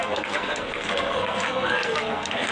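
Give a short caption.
A large crowd of diners talking and calling out over one another, a steady babble of many voices.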